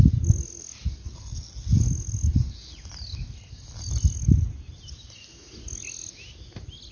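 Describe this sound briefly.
Outdoor field ambience.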